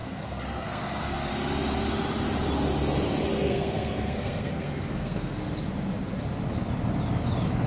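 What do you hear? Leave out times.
A pickup truck drives uphill toward the listener.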